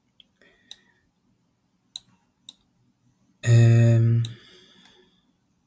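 Computer mouse clicking a few times, sharp and short. About halfway through, a man's voice gives one short hum at a steady pitch, the loudest sound.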